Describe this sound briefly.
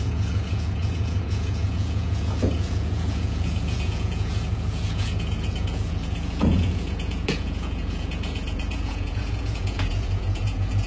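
Iveco Eurocargo lorry's diesel engine idling, heard from inside the coach-built living area as a steady low rumble with a fast, even pulse.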